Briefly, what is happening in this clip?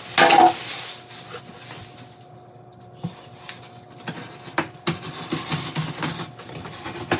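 Cardboard box and plastic packing being handled as a large appliance is unboxed.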